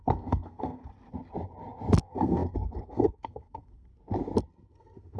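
Handling noise from a camera being picked up and repositioned: irregular rubbing, scraping and knocks in three bursts, the sharpest click about two seconds in.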